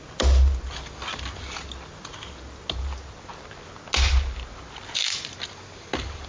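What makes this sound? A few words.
saw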